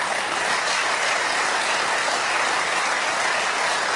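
Members of parliament applauding: steady clapping from a large seated crowd of deputies.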